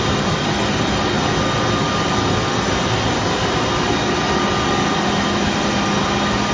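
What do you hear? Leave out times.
A TOS WD-130 floor-type horizontal boring mill with a 5-inch spindle, running: a steady mechanical whir with many held tones from the spindle drive.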